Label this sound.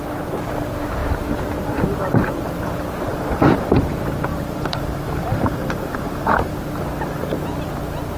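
fishing tackle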